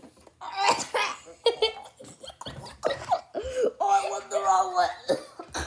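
Children laughing in repeated bursts, mixed with bits of talk, starting about half a second in.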